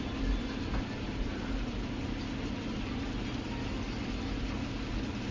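Steak strips sizzling steadily in butter and garlic in a frying pan, over a steady low hum.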